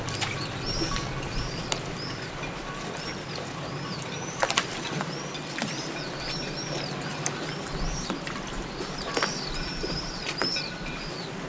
Leopld ha-Sheni St, Acre, Israel - Port of Acre
Sea, waves, port, boats, birds
3 May 2018, 09:00